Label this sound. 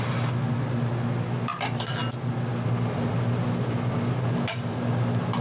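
dishes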